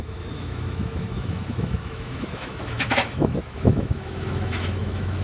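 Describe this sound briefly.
Flatbed tow truck's engine running with a steady hum and whine.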